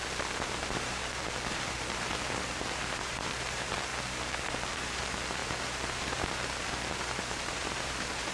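Open air-to-ground radio channel between transmissions: a steady hiss with scattered sharp crackles over a low steady hum.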